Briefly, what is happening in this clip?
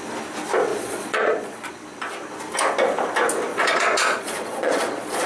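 Irregular metallic clicks, knocks and scraping as a car bonnet is set onto its hinges and fastened by hand, with no engine running.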